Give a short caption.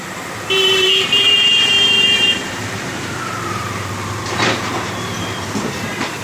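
Street traffic with engines running and a steady low hum.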